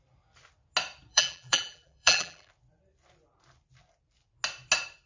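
Metal spoon clinking against a glass mixing bowl while stirring a minced-meat filling: a few sharp clinks, three close together about a second in, one a little past two seconds, and two more near the end.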